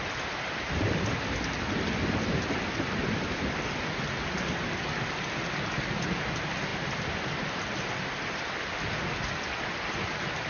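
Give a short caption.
Steady rain.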